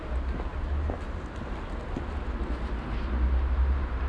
hilden, sbahnstation, richrather strasse
atmosphäre an der haltestelle, wartende menschen, bedien eines fahrkartenautomatens, hintergrundsrauschen des verkehrs
soundmap nrw:
topographic field recordings, social ambiences